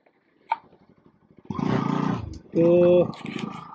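About a second and a half of near silence with a single short click, then the wind and engine noise of a motorcycle being ridden, heard on the rider's camera microphone.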